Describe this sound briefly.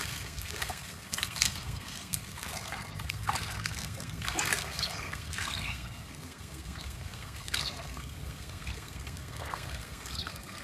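Shallow muddy water splashing and sloshing in irregular bursts as a person wades and works a woven bamboo scoop basket through it, over a steady low rumble.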